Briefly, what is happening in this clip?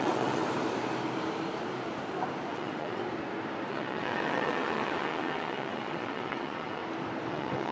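Tram rolling slowly toward the stop along street track amid steady city traffic noise, with a steady low hum underneath.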